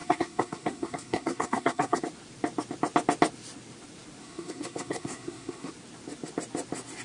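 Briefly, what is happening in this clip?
Mechanical pencil scratching on drawing paper in quick, rapid sketching strokes.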